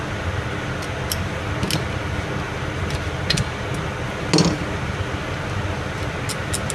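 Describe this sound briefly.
Small metallic clicks and taps of T-handle Allen keys turning bolts into the metal body of a wireline conveyance wheel, with a few louder knocks.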